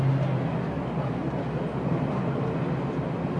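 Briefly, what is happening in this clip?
City bus engine heard from inside the bus while driving.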